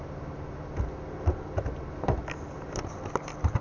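Scattered clicks of computer keys and a mouse, starting about a second in and coming faster near the end, over a low steady hum.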